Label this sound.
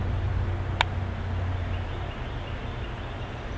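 infrared thermometer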